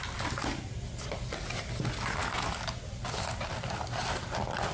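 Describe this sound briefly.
Clear plastic window packaging and cardboard of a doll box crinkling and crackling as hands handle and open it, with scattered sharp clicks and taps.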